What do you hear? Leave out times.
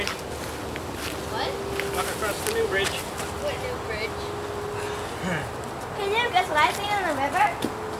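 Voices calling and talking without clear words, over a faint steady hum, with a few scattered clicks.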